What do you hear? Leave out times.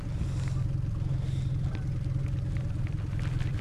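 Boat's outboard motor idling, a steady low hum, with a few faint light ticks over it.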